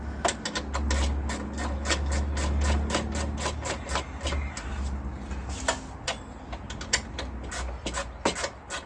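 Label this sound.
clicks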